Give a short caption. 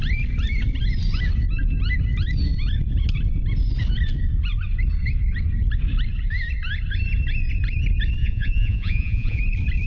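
A pack of coyotes yipping and howling together.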